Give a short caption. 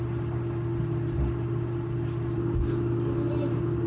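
Steady mechanical hum holding one pitch.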